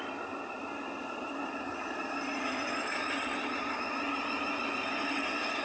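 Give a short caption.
Thameslink Class 700 electric multiple unit moving through the platform.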